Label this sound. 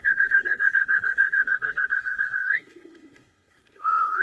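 whistle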